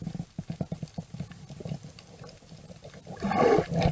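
Muffled underwater sound picked up through a camera housing while diving: soft, irregular knocks and clicks, then a louder rush of water noise about three and a half seconds in.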